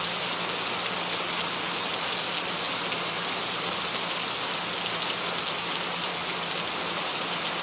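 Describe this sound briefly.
Steady rain falling, an even hiss with a few louder single drops, over a steady low tone.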